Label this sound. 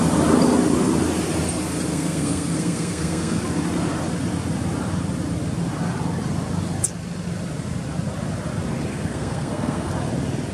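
traffic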